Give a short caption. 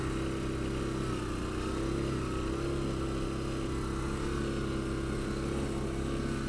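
Yamaha Grizzly ATV's single-cylinder four-stroke engine running steadily at trail-riding speed, its pitch rising and falling only slightly.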